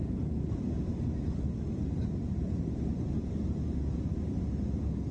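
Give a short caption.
Steady low rumble of an Airbus airliner heard from inside the cabin: engines at climb power and airflow over the fuselage while climbing through cloud after takeoff.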